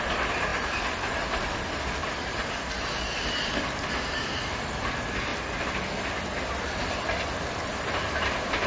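Diesel regional train running away into the distance, its engine and wheels a faint steady rumble with light rail clicks, under a steady high hiss.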